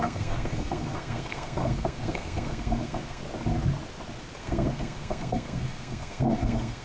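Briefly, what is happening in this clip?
Underwater ambience picked up by a submerged camera.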